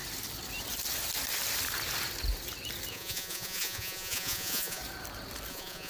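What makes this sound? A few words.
grass rustling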